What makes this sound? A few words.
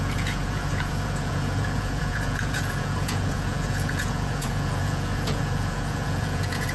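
scissors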